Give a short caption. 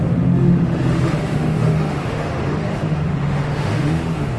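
Twin Mercury Racing 400R outboards on a Velocity powerboat running under way with a steady drone.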